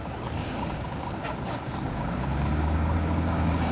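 Heavy diesel truck engine running: a low steady drone that comes in about two seconds in and grows louder. A few short hisses of air are heard around one and a half seconds in and again near the end.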